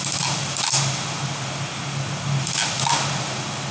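Computer mouse clicking in two short runs, one right at the start and one a little under three seconds in, each a few quick small clicks ending in a sharper one, over a faint steady low hum.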